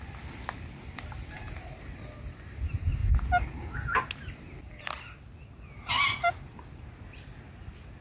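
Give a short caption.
Parakeets feeding on guava: scattered sharp clicks and small knocks of beaks biting into the fruit and feet on the wooden perch.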